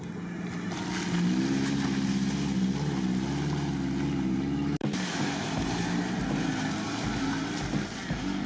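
Engine of a modified Suzuki Vitara off-roader revving as it drives through mud, its pitch rising and falling. About four and a half seconds in, the sound cuts to another SUV's engine running in the mud, with low wind buffeting on the microphone.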